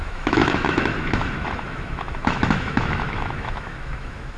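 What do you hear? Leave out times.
Aerial fireworks display: a continuous run of shell bursts and crackle.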